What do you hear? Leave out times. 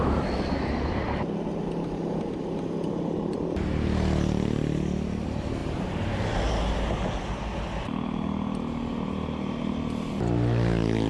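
Road traffic heard from a moving bicycle: motorcycles and cars running close alongside.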